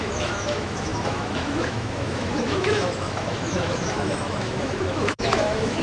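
Murmur of visitors talking, with small birds chirping a few times and pigeon-like cooing. The sound cuts out for an instant near the end.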